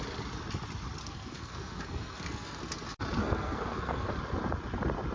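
Steady wind rumble on the microphone while moving along on a bicycle, mixed with road noise. It cuts out for an instant about halfway through and comes back louder and gustier.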